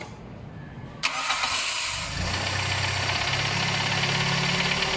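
Toyota Corolla's 2E four-cylinder engine being started: the starter cranks for about a second, the engine catches, and it settles into a steady high fast idle, held up by the carburetor's auto choke and its freshly tightened fast idle screw.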